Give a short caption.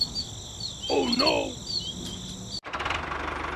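Crickets trilling steadily.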